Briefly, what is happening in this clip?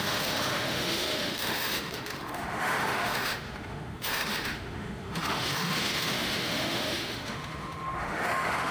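Automatic liner washing machine running its wash cycle.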